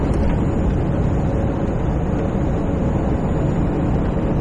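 Steady drone of a semi-truck at highway speed, heard from inside the cab: engine and tyres on a wet road, with one short knock about half a second in.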